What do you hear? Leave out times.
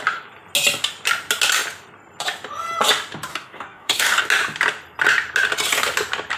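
A metal spatula clattering and scraping against a large aluminium wok as mussels in their shells are stirred and tossed: a steady run of irregular knocks and clacks.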